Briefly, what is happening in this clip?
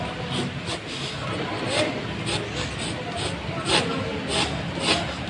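Graphite pencil scratching lightly across drawing paper in short, irregular sketching strokes, faint over a low steady hum.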